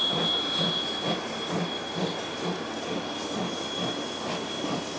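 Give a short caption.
JNR Class C58 steam locomotive C58 363 working under steam as it passes.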